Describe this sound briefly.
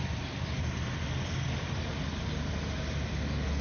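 Road traffic.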